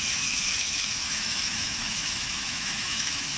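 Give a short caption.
Many vertical jets of an outdoor fountain splashing down into stone basins.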